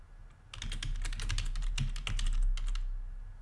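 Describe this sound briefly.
Typing on a computer keyboard.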